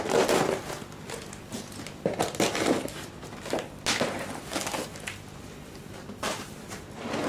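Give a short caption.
Packing tape on a cardboard box being slit with a knife and a foam sheet pulled off: irregular rustling and crinkling of tape and plastic, with several sharp scrapes.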